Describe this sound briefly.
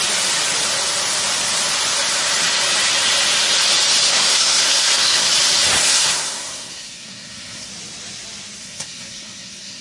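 Fiber laser cutter cutting 3 mm aluminium sheet with nitrogen assist gas: a loud, steady hiss of high-pressure gas jetting from the cutting head.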